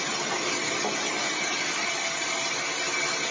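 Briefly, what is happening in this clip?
Band sawmill's vertical blade cutting steadily through a meranti timber cant to make planks, its motor running on under a continuous, unbroken sawing noise.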